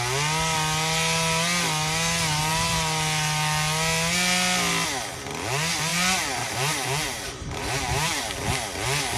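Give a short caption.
Two-stroke chainsaw idling.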